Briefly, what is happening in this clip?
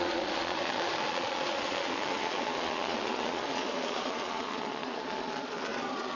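A pack of NASCAR Camping World Truck Series race trucks' V8 engines running at full throttle as the field goes by, a dense wall of engine noise with many engine notes gliding down in pitch as the trucks pass.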